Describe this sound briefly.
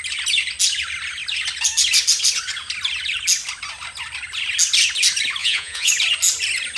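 Several budgerigars chattering: a dense, unbroken run of quick chirps, warbles and squawks.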